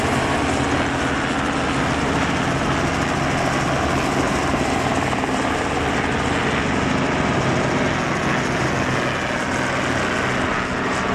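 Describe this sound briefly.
A formation of light helicopters, Robinson R22s and R44s with a Bell 505, flying overhead. Their engines and rotors make a loud, continuous drone, and the pitch slides up and down as individual machines pass.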